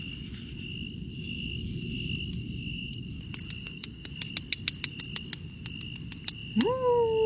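Crickets chirping steadily, with a run of quick light pats from about three and a half seconds in as cream is patted onto the face. Near the end a person gives a short hum that rises and then holds.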